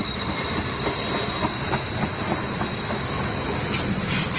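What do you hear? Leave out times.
Container wagons of a freight train rolling past on a downhill grade.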